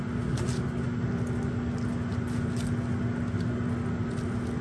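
Steady low hum and rumble of a running machine, holding one constant low tone throughout. A few faint clicks of a metal fork on aluminium foil.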